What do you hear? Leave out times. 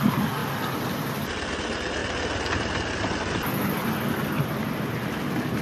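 A 5-inch gauge de Winton-type vertical-boiler steam locomotive running along miniature railway track.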